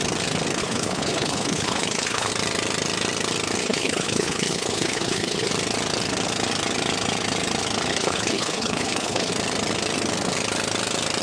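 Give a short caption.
Inboard engine of a motorised bangka outrigger boat running at cruising speed, a loud, steady, rapid knocking. Rushing wind and water noise run under it.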